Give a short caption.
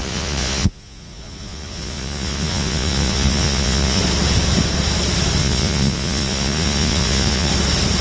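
Steady wind noise on the microphone with a low rumble underneath.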